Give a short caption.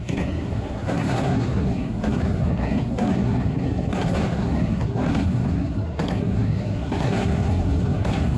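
A CSX intermodal freight train's well cars loaded with containers passing at speed: a steady rumble of steel wheels on rail with a regular clickety-clack as the wheelsets cross rail joints.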